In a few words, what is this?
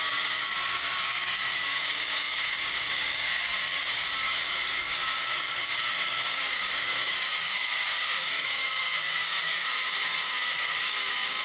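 circular saw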